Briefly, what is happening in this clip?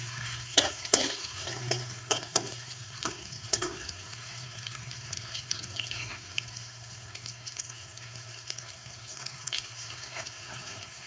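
Sliced onion and aromatics sizzling in hot oil in a wok while being stir-fried, with frequent sharp clacks and scrapes of a metal spatula against the pan.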